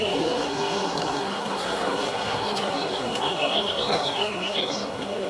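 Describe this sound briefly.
Outboard motor of a small speedboat running flat out on the lake, heard as a steady high drone, with small birds chirping close by.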